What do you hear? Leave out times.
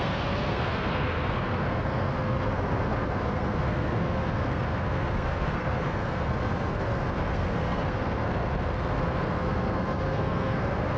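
Onboard sound of a 7-inch FPV quadcopter in flight: the steady whine of its brushless motors and three-blade props over heavy wind rush on the action camera's microphone. The whine's pitch shifts slightly up and down a few times.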